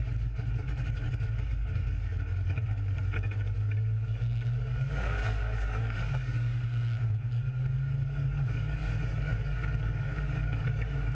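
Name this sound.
race car engine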